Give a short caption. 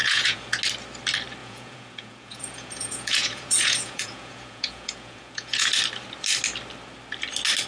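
Plastic clicks and rattles of a Transformers Prime Weaponizer Optimus Prime action figure being handled and turned over, with parts knocking and snapping against each other.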